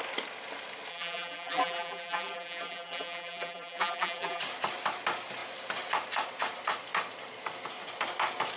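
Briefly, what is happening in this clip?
Grated garlic and ginger sizzling in sesame oil in a nonstick frying pan, stirred with a wooden spatula that scrapes and taps against the pan.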